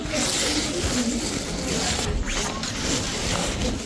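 Handling noise: cloth and skin rubbing and brushing over the camera's microphone in a run of irregular rustles as the camera is pushed about and swung around.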